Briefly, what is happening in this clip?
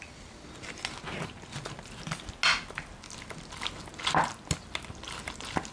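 Wooden spoon mixing bibimbap in a bowl: soft stirring noise with about ten sharp, irregularly spaced knocks as the spoon strikes the bowl.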